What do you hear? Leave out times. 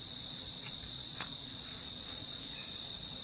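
Steady, high-pitched chorus of forest insects.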